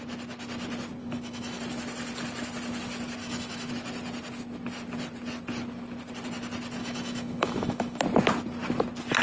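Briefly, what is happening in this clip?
Marker tip rubbing steadily across paper while colouring, over a low steady hum.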